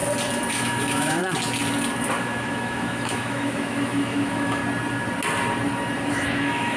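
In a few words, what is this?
air vent valve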